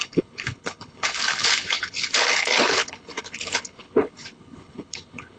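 Crinkling and rustling of foil trading-card pack wrappers and cards being handled, for about two seconds in the middle, with a few light clicks before and after.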